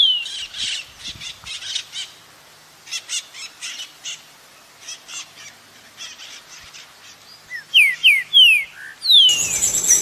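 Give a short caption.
Green-winged saltator singing: repeated short phrases of clear whistled notes, many sliding down in pitch, with pauses between phrases.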